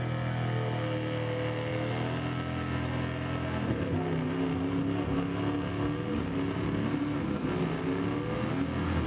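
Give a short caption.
A mud truck's engine revving hard at full throttle as it drives through a mud bog pit.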